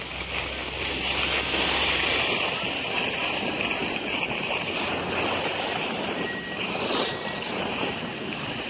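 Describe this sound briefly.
Wind buffeting the phone microphone, a steady rushing noise that swells and fades.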